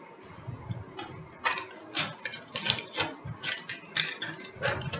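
A small hand tool scraping and tapping at the packing tape on a cardboard box. It makes faint, irregular scratchy strokes, about two a second.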